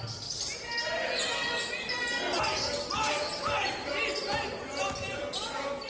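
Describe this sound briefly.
Live game sound in a large gym: a basketball dribbling on the hardwood court, with the voices of players and spectators throughout.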